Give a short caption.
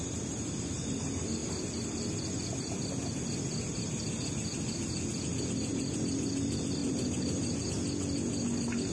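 Night insect chorus of crickets.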